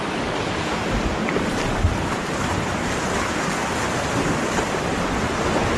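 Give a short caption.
Sea swell washing against shoreline rocks, a steady wash with wind buffeting the microphone now and then.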